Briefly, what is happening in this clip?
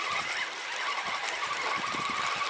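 Spinning reel being cranked to wind in a taut line under load: a rapid, even ticking with a faint whine.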